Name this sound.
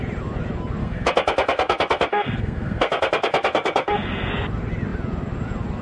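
helicopter cannon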